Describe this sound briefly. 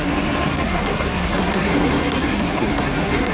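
Yanmar F6 compact tractor's diesel engine idling steadily.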